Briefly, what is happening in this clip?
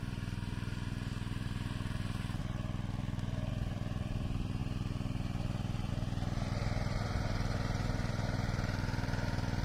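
Kisan Kraft 200P petrol power tiller's small engine running steadily under load as its rotary tines dig through soil.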